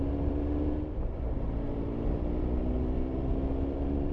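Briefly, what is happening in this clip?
Triumph Tiger Explorer 1200's inline three-cylinder engine pulling on the road, its pitch climbing repeatedly as it accelerates through the gears and dropping back at each shift, over a steady low rumble.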